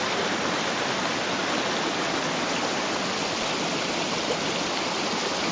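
Small rocky creek running over stones: a steady, even rush of water.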